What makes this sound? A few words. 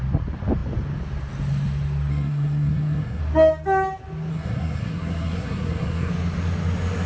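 diesel train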